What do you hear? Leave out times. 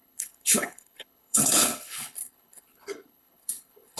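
A wire-mesh strainer knocking and scraping against a ceramic bowl as boiled udon is tipped out, in a few separate clattering bursts.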